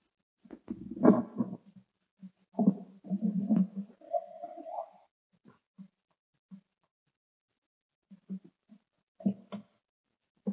Tündern, Hameln, Germany Underwater Sounds Weser Lakes - UNDERWATER SOUNDS (Lakes at the Wesser)
Sounds underwater at the lake along the Weser river in Hameln, recorded with Underwater camera and microphones for underwater sound recordings. Recording took place in July 2017.